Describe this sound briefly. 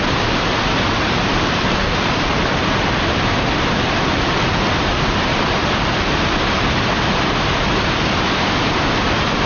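Waterfall pouring onto boulders into a pool: a steady, even rush of falling water that doesn't change.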